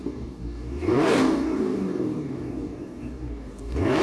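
Supercharged 6.2-litre Hemi V8 of a 2016 Dodge Challenger SRT Hellcat being revved in place twice, about a second in and again near the end. Each rev rises sharply and then falls back toward idle.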